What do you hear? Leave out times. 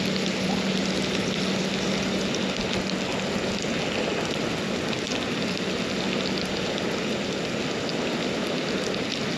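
Sausages sizzling in a frying pan over a small canister camping gas stove: a steady sizzle with scattered spits and pops.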